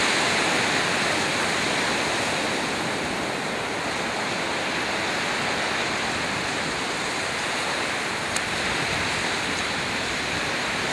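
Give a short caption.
Ocean surf breaking and washing up on a sandy beach: a steady rush that swells and eases slowly from wave to wave.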